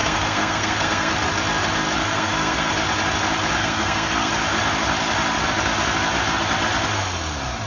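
Freshly rebuilt Goggomobil 400 cc air-cooled two-stroke twin running steadily on a test stand, fed premix and running a little rich on oil. About seven seconds in it is shut off, and its pitch falls as it winds down to a stop.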